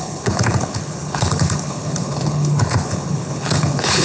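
Computer keyboard typing: slow, irregular keystrokes with gaps between them, including a short cluster about one and a half seconds in.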